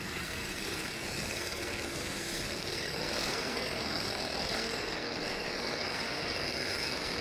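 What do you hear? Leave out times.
Ford SVT Lightning pickup's supercharged V8 running hard on a chassis dyno, its rear wheels driving the rollers.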